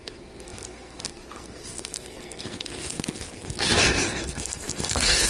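Clear plastic mouth shield and earphone cable rubbed and handled right at the microphone: crinkling rustle and small clicks, mostly in the last three seconds, after a short knock at the very start.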